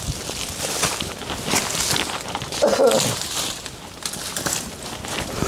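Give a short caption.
Footsteps crunching and rustling through dry fallen leaves and twigs, with irregular snapping and crackling as people scramble over branches and rock.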